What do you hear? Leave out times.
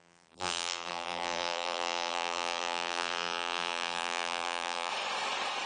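Highly modified 1984 Honda 250R two-stroke single-cylinder engine in an ATC 70 three-wheeler being started. A few short sharp sounds come first.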